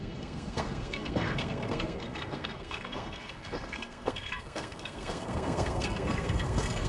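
Footsteps crunching on a shingle beach, a quick run of crackling clicks, with wind buffeting the microphone and waves washing over the stones.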